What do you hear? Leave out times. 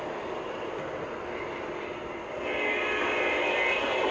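Lionel O-gauge Amtrak Acela model train running along the layout track, a steady rolling rumble of wheels and motors.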